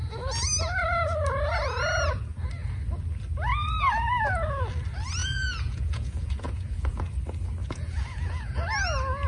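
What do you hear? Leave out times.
Newborn kittens mewing while nursing.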